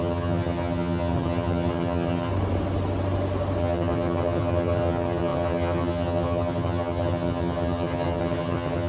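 Steady background hum and hiss, like a ventilation or air-handling system running, with a faint steady whine above the hum.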